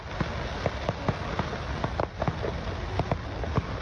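Aerial fireworks bursting overhead: a dense, steady crackling hiss broken by a dozen or so irregular sharp pops.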